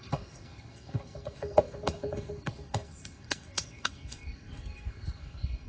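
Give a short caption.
Hands kneading minced beef in a metal pan: soft wet slaps and small clicks.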